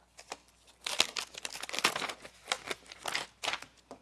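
A sheet of clear stamps on its plastic backing crinkling and crackling in the hands as a stamp is peeled off it, in a run of irregular crackles starting about a second in.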